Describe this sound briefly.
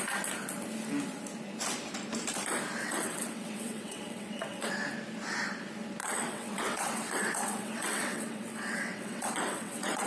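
Table tennis rally.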